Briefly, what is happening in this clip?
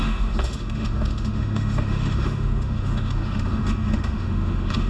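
Subaru Impreza WRX STI's turbocharged flat-four engine heard from inside the cabin while driving, its pitch rising and falling with throttle and gear changes.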